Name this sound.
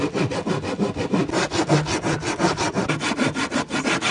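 hand saw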